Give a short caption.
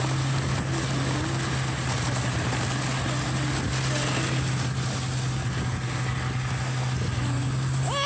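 Snowmobile engine running at a steady drone while towing a toboggan, heard from the toboggan behind it with wind and snow rush on the microphone.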